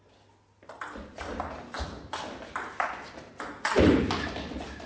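Table tennis rally: the ball clicking sharply off the paddles and the table in quick succession, starting about a second in. About four seconds in comes a louder hit with a heavier thump under it.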